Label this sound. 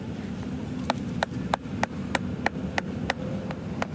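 hammer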